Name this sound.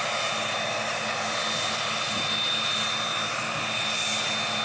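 tractor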